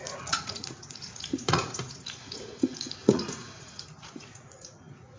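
A metal spoon spreading ghee over an iron tawa: scattered clicks and scrapes with a few sharp knocks of the spoon on the griddle, the loudest about three seconds in, over faint crackling.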